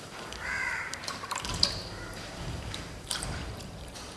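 Water poured from a steel tumbler into a plastic bowl that already holds some water, splashing in near the end. A short call sounds about a second in.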